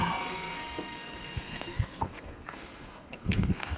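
Shimano Exsence DC baitcasting reel's spool spinning out on a cast, with the high whine of its digital (DC) braking system, set to its fluorocarbon (F) mode. The whine fades out about two seconds in as the lure lands, followed by a few clicks and a louder knock near the end.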